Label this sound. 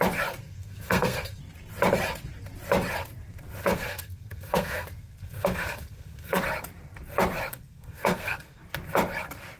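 knife on cutting board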